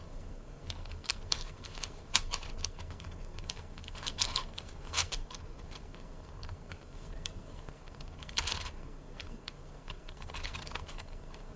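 Plastic 5x5 speedcube being turned slowly by hand: scattered clicks of the layers snapping into place, with a few longer scraping turns of the slices.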